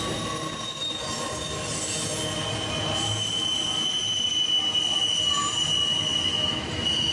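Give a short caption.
Norfolk Southern double-stack intermodal freight train rolling steadily past, its well-car wheels rumbling on the rails. Thin, high squealing tones from the wheels come and go and shift in pitch throughout.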